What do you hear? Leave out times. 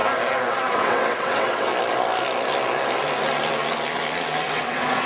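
Several outlaw dirt kart engines racing together around a dirt oval, a dense mix of engine notes that keep rising and falling as the karts lap.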